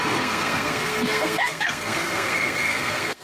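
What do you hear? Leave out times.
Vacuum cleaner running steadily with a high motor whine.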